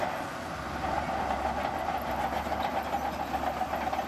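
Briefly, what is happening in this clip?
Shantui DH17C2 bulldozer's diesel engine running steadily under load as it works sand, with scattered clanks from the machine.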